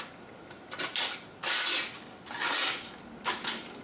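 A sheet of paper being sliced by the edge of a Condor El Salvador machete, the blade drawn from the tip along the edge in a paper cut test of its sharpness: about four short, crisp slicing rasps, each under a second apart.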